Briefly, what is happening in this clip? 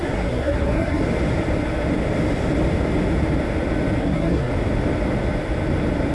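Steady aircraft engine drone heard inside a cockpit, holding one low tone.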